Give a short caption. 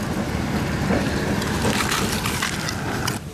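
Roasted snail shells clicking and cracking as the snails are picked out by hand.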